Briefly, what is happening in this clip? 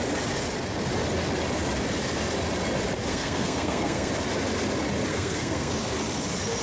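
Freight train cars rolling past close by, a steady loud noise of wheels on rail.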